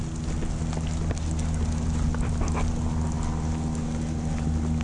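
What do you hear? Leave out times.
An engine running steadily with a low, even hum, with scattered light ticks and taps over it.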